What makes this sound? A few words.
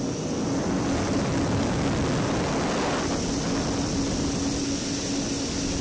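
jet ski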